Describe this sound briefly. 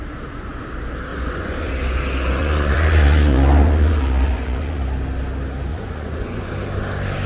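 Motor vehicles passing on a street.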